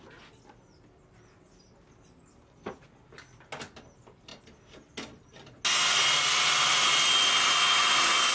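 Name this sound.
circular saw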